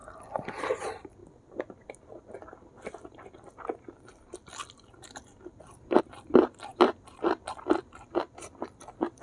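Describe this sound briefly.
Close-up mukbang eating sounds: wet chewing and lip smacks with small crunches as soft, gelatinous gulai tunjang and rice are eaten by hand.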